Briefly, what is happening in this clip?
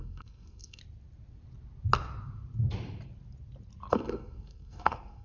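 Close-miked chewing of a hard, green-glazed edible clay tile.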